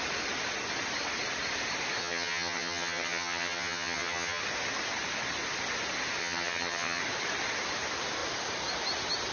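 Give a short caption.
Night insects calling over a steady hiss.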